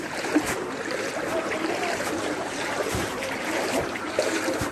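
Shallow floodwater sloshing and splashing, as when someone wades through it, with a few soft knocks along the way.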